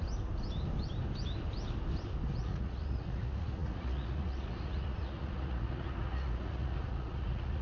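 Wind buffeting the microphone of a moving bicycle: a steady, loud rush. Over it, through the first two-thirds, comes a quick series of short high chirps.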